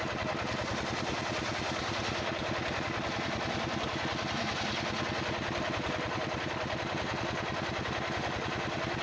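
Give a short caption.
Engine of a cart-mounted circular-saw rig running steadily while the blade rips a slab of kapok wood into boards.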